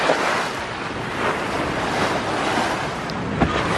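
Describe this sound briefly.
Sea water rushing and splashing along the hull of a sailing yacht under way, swelling and easing with the waves, with wind buffeting the microphone.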